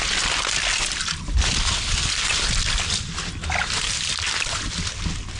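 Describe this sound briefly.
Hands groping and scooping through wet mud and shallow water among water hyacinth, with irregular sloshing, squelching and splashing.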